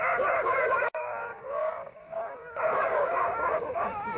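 Several dogs barking and yelping over one another in an aggressive confrontation: a German Shepherd facing off with local street dogs. The sound drops out for an instant about a second in.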